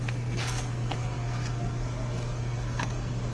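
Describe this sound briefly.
Grocery store ambience: a steady low hum with scattered clicks and knocks of handling and faint background voices.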